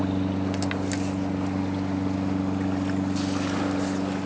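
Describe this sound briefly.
A motorboat towing a water skier passes at speed.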